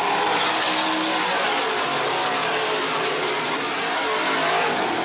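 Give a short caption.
A pack of IMCA modified dirt-track race cars running hard, their V8 engines overlapping and rising and falling in pitch as they go through the turns. Loud and continuous.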